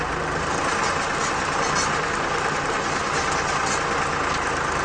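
Torpedo TD 55 tractor's diesel engine running steadily as the tractor drives through deep wet snow in four-wheel drive.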